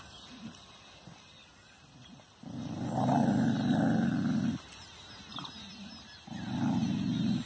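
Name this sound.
dog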